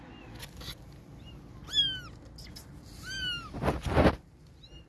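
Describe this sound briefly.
Young kitten mewing in short, high, arching calls.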